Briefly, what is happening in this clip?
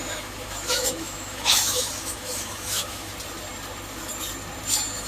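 A plastic slotted spatula scraping and chopping against a wok as it breaks up an omelette, in irregular strokes.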